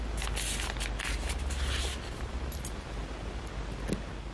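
A stack of paper and cardstock journal pages being handled and set down: soft rustling of paper with a few light taps.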